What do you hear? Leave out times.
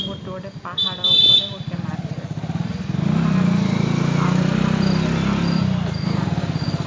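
Motorbike ride through a street: engine and wind rumble on the microphone.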